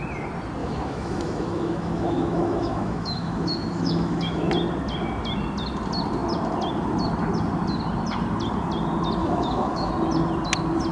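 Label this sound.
bird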